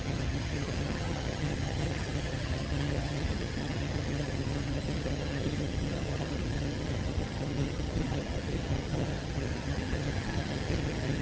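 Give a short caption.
Tangara double-deck electric multiple unit rolling past on the rails, its wheel and running rumble growing louder as it comes closer.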